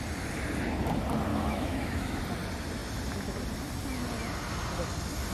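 City street traffic noise: cars running and passing, with a swell about a half to one and a half seconds in, and faint voices in the background.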